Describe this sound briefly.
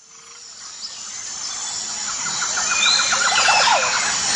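Tropical forest ambience fading in from silence: a steady high-pitched insect drone.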